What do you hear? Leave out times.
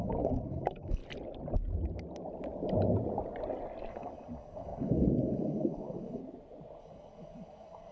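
Wind rushing past a GoPro during a cliff jump.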